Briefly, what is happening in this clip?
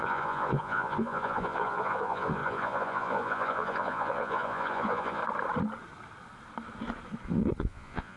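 Water pouring over a small weir and splashing into the pool below.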